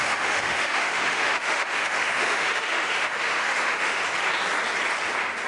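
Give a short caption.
Audience applauding: many hands clapping break out all at once and keep up steadily.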